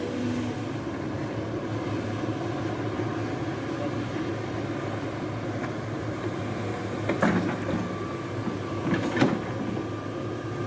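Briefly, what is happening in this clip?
Hitachi ZX-210 excavator's diesel engine running steadily under working load.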